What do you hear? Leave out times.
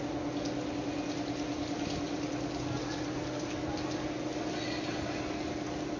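Heavy rain pouring onto wet pavement, a steady hiss of falling and splashing water. A steady low hum runs underneath.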